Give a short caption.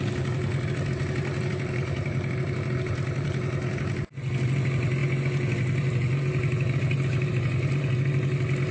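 A longboat's engine running steadily under way.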